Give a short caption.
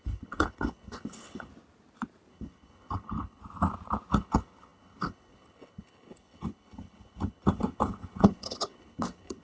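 A small metal spatula crushing and scraping pressed powder in a makeup palette's metal pans.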